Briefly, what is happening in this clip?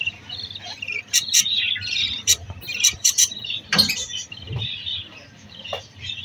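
Budgerigars chattering in a dense, continuous stream of short chirps.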